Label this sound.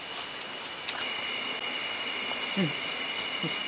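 crickets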